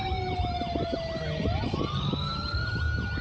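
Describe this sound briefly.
Emergency siren sounding inside a moving car.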